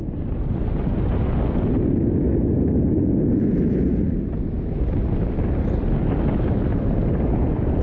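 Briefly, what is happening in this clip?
Wind buffeting a camera microphone on a tandem paraglider in flight: a loud, low, steady rush of air with a few brief lulls.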